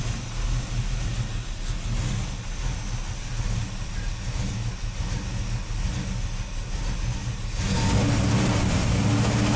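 1968 Chevrolet El Camino's V8, on headers and Flowmaster exhaust, idling steadily. About seven and a half seconds in it is revved at the carburettor, and the engine note rises and gets much louder.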